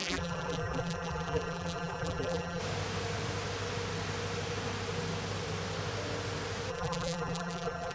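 Steady hum and hiss of machinery running in a large foundry hall, even and unchanging, with a low droning tone under the hiss.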